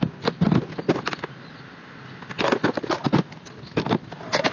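Light, irregular clicks and taps of kitchen utensils against dishes, in two short runs with a quieter pause between.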